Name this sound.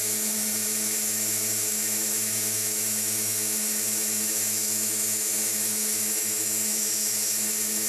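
belt grinder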